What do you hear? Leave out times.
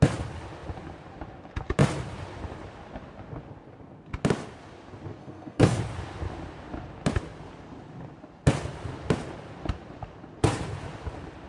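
Aerial firework shells bursting in a steady sequence.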